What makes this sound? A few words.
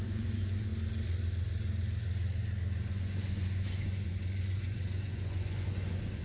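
freight train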